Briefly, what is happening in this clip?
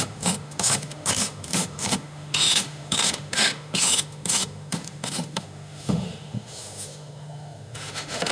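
Metal spoon scraping thick, powdery frost inside a freezer: quick rasping strokes in runs, broken by a couple of short pauses, over a steady low hum.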